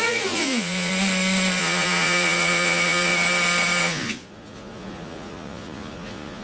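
Traxxas 3.3 nitro engine, freshly adjusted and broken in, revved once and then running at a steady fast idle. About four seconds in it winds down and stops, leaving a faint steady hum and a couple of light clicks.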